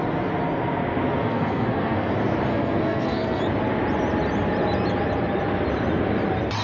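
Four-engined Airbus A380 airliner passing low overhead, its jet engines making a steady rushing roar with a faint whine that slides slowly down in pitch. The sound cuts off suddenly near the end.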